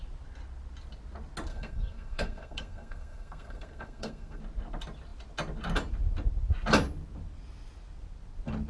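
Irregular metal clicks and knocks as the steel arm of a swing-away spare wheel carrier and its bolts are handled and fitted. The loudest knock comes about seven seconds in.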